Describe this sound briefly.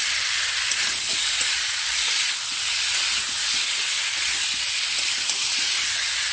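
Fried potato pieces sizzling in hot oil and spice paste in a kadai while being stirred with a spatula: a steady frying hiss with a few light scrapes of the spatula against the pan.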